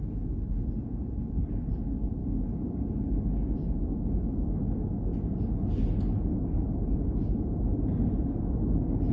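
R160 subway train running with a steady low rumble that builds gradually, and a short high-pitched sound near the end.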